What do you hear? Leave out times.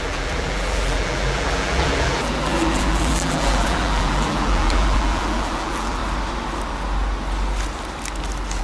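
Street background with a steady low rumble, overlaid by a few small sharp clicks and rustles as the plastic holder of a folding bike lock is strapped to a bicycle frame with hook-and-loop straps.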